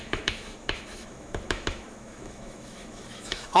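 Chalk writing on a blackboard: a quick series of sharp taps and scrapes as a word is written, most of them in the first two seconds, then fainter.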